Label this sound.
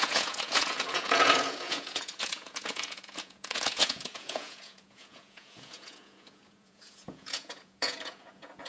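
plastic bag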